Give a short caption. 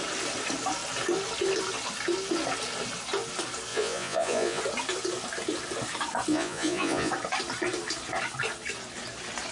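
Water running from a tap and splashing, with scattered small knocks and clatter throughout.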